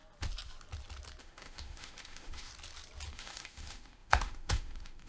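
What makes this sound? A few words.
card pack wrapper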